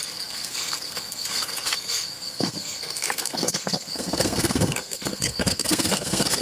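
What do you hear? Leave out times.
A small cast-aluminum Clinton engine part handled and worked on a bench: light clicks and taps.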